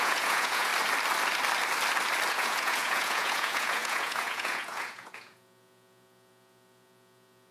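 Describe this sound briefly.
Audience in an auditorium applauding.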